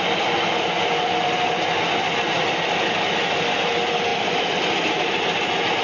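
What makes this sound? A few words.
machinery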